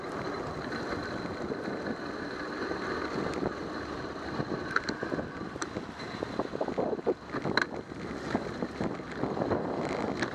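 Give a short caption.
Bicycle riding on rain-wet city pavement: a steady hiss of tyres on the wet road with wind on the microphone, and scattered clicks and rattles as the bike goes over bumps.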